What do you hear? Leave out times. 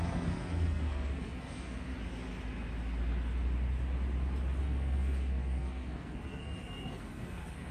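Street traffic on a wet road, with tyres hissing through water.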